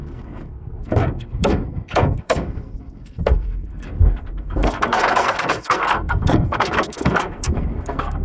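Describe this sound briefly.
A ladder being handled in a work van: a few sharp knocks and clunks.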